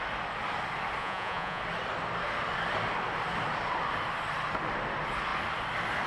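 1/8-scale radio-controlled off-road buggies racing around the track, a steady loud din of their motors with no break.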